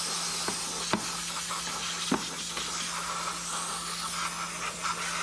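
Aerosol brake cleaner spraying in a steady hiss, washing spilled coolant off the engine around the thermostat housing. A few light knocks come about a half, one, and two seconds in.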